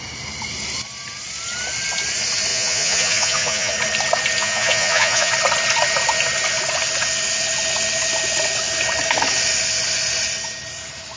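Homemade trolling motor, an 18-volt Portaband bandsaw motor geared down to a 3D-printed prop and run off a 12-volt battery, winds up with a rising whine about a second in. It then runs with a steady whine while the prop churns the water in the tub, and stops shortly before the end.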